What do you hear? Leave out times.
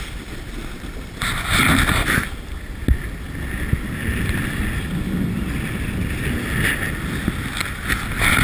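Snowboard sliding over snow with a steady rush of air and snow noise on a GoPro, broken by about six sharp knocks.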